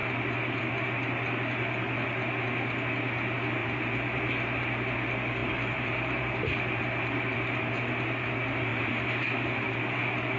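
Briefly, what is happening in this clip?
Black & Decker toaster oven running while baking: a steady electrical hum with an even hiss, and a few faint clicks.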